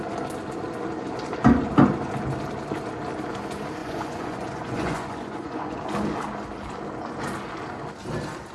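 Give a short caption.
Chicken-broth glaze bubbling and simmering in a hot wok with pieces of chicken as it thickens, with a spatula stirring and a few short knocks against the pan.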